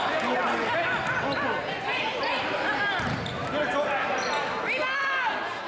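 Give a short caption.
A basketball being dribbled on a hardwood gym floor under steady, indistinct spectator voices and shouts, echoing in a large gymnasium during a game.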